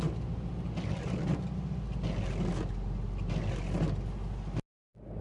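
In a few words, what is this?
car interior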